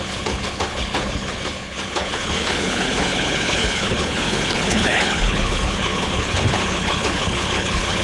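Open hunting vehicle driving slowly over rough, hilly ground: steady engine and road rumble with rattling. A few heavy jolts come in the second half, the loudest near the end, as it lurches over bumps.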